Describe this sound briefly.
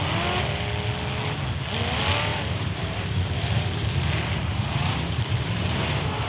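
Several demolition derby cars' engines revving up and down over one another, with tires spinning and skidding and occasional hits.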